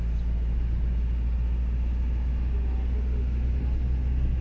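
Minibus engine and road noise heard from inside the cabin while under way: a loud, steady, deep rumble with a low hum.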